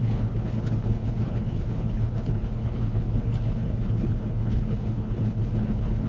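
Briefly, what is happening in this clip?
Steady low hum of a car's idling engine heard inside the cabin, with a few faint clicks.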